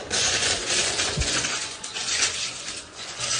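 Soft rustling and crinkling in several short spells as a gift scarf is unwrapped and unfolded by hand.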